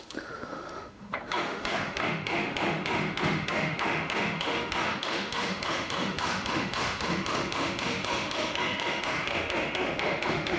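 Hammer striking a sheet-metal patch on a bench vise: a fast, even run of metallic blows, about four or five a second, starting about a second in. The blows are squaring up and crisping a folded edge on the patch.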